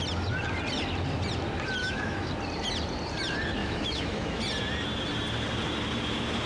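Outdoor ambience of birds chirping repeatedly, with short whistled calls, over a steady wash of distant traffic noise. In the last few seconds the traffic noise swells, a steady high whine joins it, and the sound cuts off abruptly.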